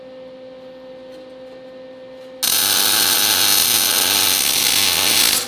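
Wire-feed (MIG) welder arc crackling steadily for about three seconds as a bead is laid on steel, starting suddenly a little under halfway through, then a second brief burst just before the end. Before the welding there is only a faint steady hum.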